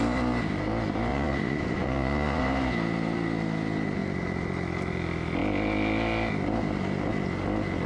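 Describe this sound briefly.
Kawasaki KX250F motocross bike's single-cylinder four-stroke engine idling steadily.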